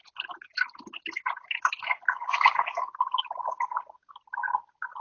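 Just-boiled milk poured slowly from a stainless steel saucepan into a plastic container, an uneven stream that grows sparser near the end.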